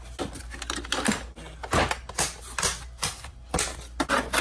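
Hard plastic case of a Craftsman mechanics tool set and the tools in it being handled: an irregular run of clicks and clacks, with a few louder knocks about a second in, about two seconds in and near the end.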